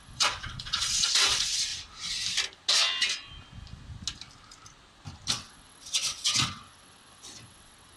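Folding aluminium loading ramp clanking and rattling as it is handled, unfolded and set down against a car boot: a string of sharp metallic knocks, the loudest about one and a half seconds in.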